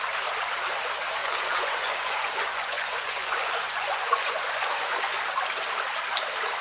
Lithuania, Vyzuonos, outflow from the tube
waters outflow from the tube
23 November 2011, 13:28